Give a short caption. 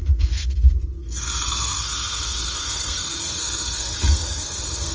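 Water supply valve being opened slowly below a newly installed pressure reducing valve.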